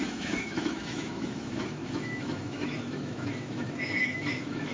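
Commercial high-pressure gas wok burner running at full flame, a steady roar, as the oil in the wok flares up, with sizzling frying onion and tomato and an occasional light clink of the steel ladle against the wok.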